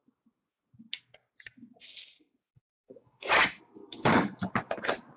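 Trading cards being handled on a table: a few faint clicks, a short rustle about two seconds in, a louder swish of a card sliding past three and a half seconds, then a quick run of sharp clicks and taps as cards are set down.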